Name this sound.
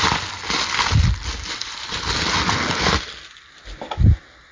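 bubble wrap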